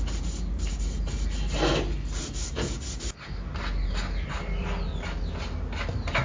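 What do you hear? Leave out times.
Rapid, even metal scraping with a few sharp clinks as the brass fittings of an old kerosene stove tank are worked by hand.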